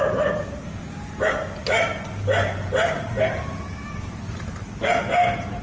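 A dog yipping: a run of short, high barks in quick succession about one and a half seconds in, then a louder bark near the end.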